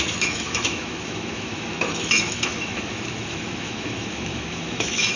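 Sugar syrup with saffron bubbling at the boil in a steel pot, as a metal spatula and ladle stir it, scraping and clinking against the pot's sides a few times.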